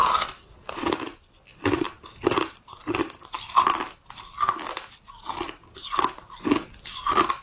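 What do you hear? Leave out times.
Close-up biting and chewing of a porous chunk of freezer frost ice: a steady run of crisp, loud crunches, one after another with each bite and chew.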